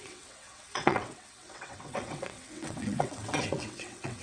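A wooden spoon stirring diced meat in a frying pan, with sharp knocks and scrapes of the spoon against the pan, the loudest about a second in. The meat is sizzling now that its juices have cooked off and it is browning.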